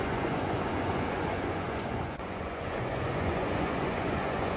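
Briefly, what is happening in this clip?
Steady rush of a fast-flowing river running high.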